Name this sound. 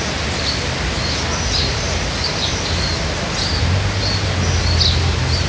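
bird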